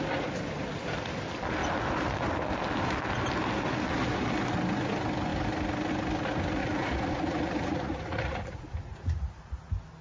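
A Mitsubishi Pajero SUV running, its engine hum under road noise. From about eight and a half seconds in it is quieter, idling, with a few low thumps.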